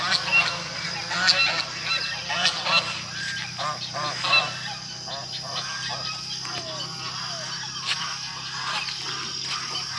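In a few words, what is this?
waterfowl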